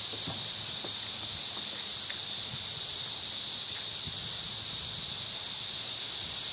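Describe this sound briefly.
Crickets singing in a cottonwood tree: a dense chorus heard as one steady, high-pitched, unbroken trill.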